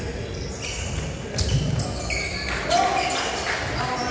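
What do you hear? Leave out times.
Basketball bouncing on an indoor court during live play, with players' and spectators' shouts and calls echoing around a large gym.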